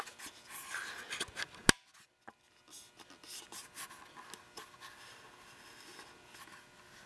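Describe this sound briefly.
Scraping and rubbing handling noise as a handheld camera is moved about.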